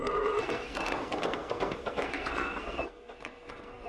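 An electric bell ringing with a rapid, continuous clatter, cutting off about three seconds in.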